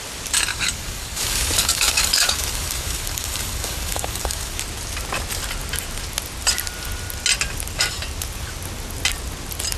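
Wood fire crackling over glowing coals, with scattered sharp pops and metal clinks as a steel grate is set and adjusted over the fire; the densest run of cracks and clinks comes about one and a half to two and a half seconds in.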